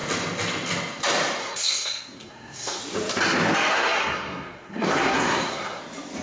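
A plastic pickup front bumper cover being pried and pulled loose from its clips: a couple of knocks and a short squeak, then longer stretches of scraping and rubbing plastic.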